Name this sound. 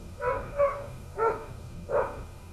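dog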